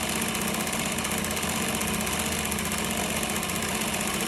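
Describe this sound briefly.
Vintage Singer 47w70 darning machine running steadily, its needle stitching rows of darning thread back and forth over a hole in denim.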